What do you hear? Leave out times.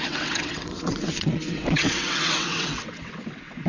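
A cast with a baitcasting reel.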